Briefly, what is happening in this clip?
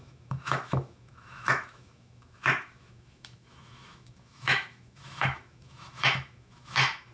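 Large kitchen knife cutting through a crumbly solid bubble bar on a bamboo cutting board.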